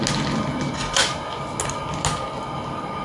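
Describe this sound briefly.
Irregular sharp plastic clicks and key clatter as fingers press the keys and pry at the edge of a Dell Latitude E7240 laptop's keyboard trim, working the plastic clips loose.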